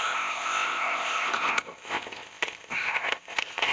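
Hand-cranked ice auger grinding steadily through lake ice. The grinding stops suddenly about two seconds in, followed by a run of short scrapes and knocks as the auger is worked in the hole.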